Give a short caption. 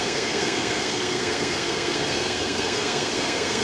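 Steady rush of air past the canopy inside the cockpit of a Speed Astir glider in flight.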